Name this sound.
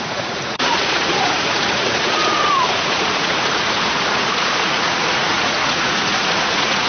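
waterfall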